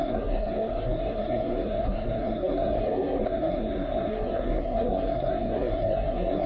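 Stream water rushing and churning into a pool, heard through an underwater camera: a steady, muffled rumble.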